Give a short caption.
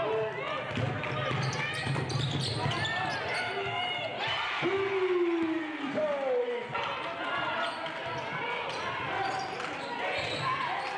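A basketball being dribbled on a hardwood gym floor, with players' and spectators' voices and shouts echoing in the large hall.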